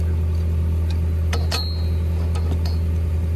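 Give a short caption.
Engine of the hydraulic power supply for a pipe-ramming drill running with a steady low hum.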